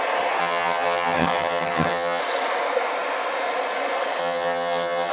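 Hands-free stand-mounted pet dryer blowing steadily, an even airy hiss, with a few faint soft knocks as a towel is worked over the wet dog.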